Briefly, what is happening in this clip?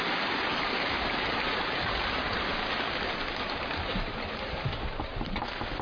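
Arena crowd applauding.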